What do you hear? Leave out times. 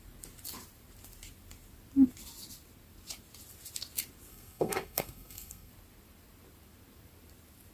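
Close handling of a small paper notebook and its stickers.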